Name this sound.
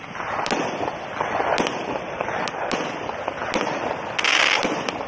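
fireworks cake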